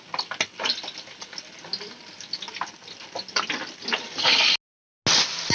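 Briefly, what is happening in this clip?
Boiled mutton pieces going into hot oil with whole spices in a kadhai, sizzling with many irregular crackles and pops of spattering oil.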